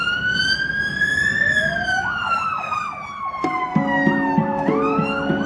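Ambulance siren wailing: a long tone rises for about two seconds and then slowly falls, with a second faster warbling tone joining midway and a new rising sweep near the end. A set of steady held tones comes in about three and a half seconds in.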